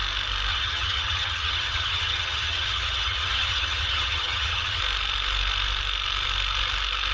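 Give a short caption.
Cordless impact driver hammering steadily and without a break as it drives the shock absorber's top shaft nut tight.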